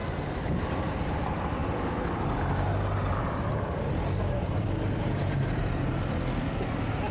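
Car engine idling close by, a steady low hum that grows a little stronger about two and a half seconds in. A short, high pitched toot sounds just after the start.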